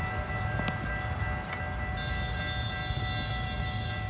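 Metra commuter train, led by an MP36 diesel locomotive, approaching slowly from a distance: a low rumble with several steady high tones over it, and a higher tone joining about two seconds in.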